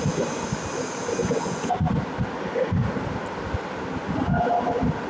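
Low, irregular rumbling and thudding noise on the microphone during a pause in speech, with a short hesitation sound near the end.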